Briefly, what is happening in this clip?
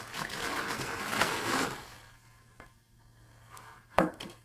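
Rubble and broken floor screed being moved and cleared by hand.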